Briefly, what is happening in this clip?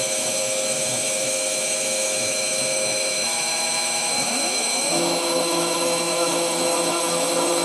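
Homemade CNC mill running, its spindle motor whining steadily as the bit mills a copper-clad FR-4 circuit board.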